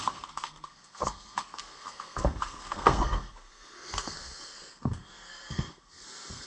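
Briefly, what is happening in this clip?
Footsteps and handling noise on old wooden floorboards and loose broken boards: irregular knocks, thuds and scuffs.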